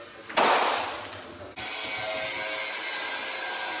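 A sudden loud hissing burst that fades away over about a second, then an electric motor starts abruptly and runs steadily with a whining hum.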